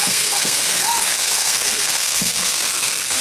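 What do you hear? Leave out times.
Chopped pointed gourd leaves (polta pata) and eggplant frying in hot oil in a kadai, stirred with a metal spatula.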